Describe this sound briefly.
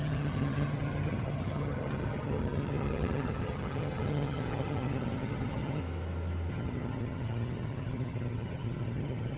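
Diesel engine of a loaded LPG tanker truck pulling away up the road.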